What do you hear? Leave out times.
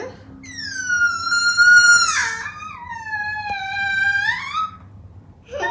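A young girl crying hard.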